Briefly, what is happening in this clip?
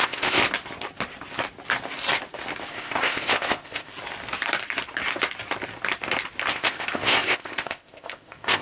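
Brown paper mailing bag crinkling and rustling as it is torn open and handled by hand.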